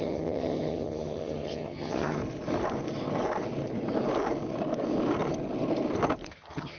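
Longboard wheels rolling over street pavement: a steady rumble that cuts off about six seconds in, followed by a few short knocks as the board comes to a stop.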